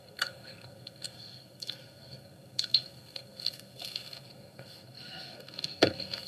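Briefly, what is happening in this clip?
Close-miked mouth sounds of a person biting into and chewing a slice of rising-crust Hawaiian pizza with a chewy crust.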